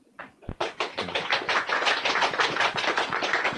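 Audience applause starting about a second in, a steady patter of hand claps with separate claps still distinct.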